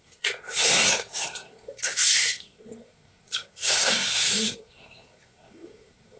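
Loud, noisy breaths close to the microphone, several short ones and a longer one about three and a half seconds in, with a few light clicks of a steel fork against a steel plate of noodles.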